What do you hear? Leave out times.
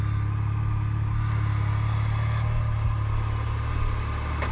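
Side-by-side engine idling steadily.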